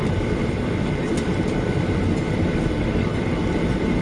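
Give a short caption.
Cabin noise inside a Boeing 737 taxiing: the jet engines' steady rumble with several thin, steady whining tones over it, holding an even level with no rise in thrust.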